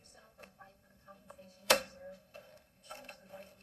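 A single sharp knock about two seconds in, against soft voices and handling sounds.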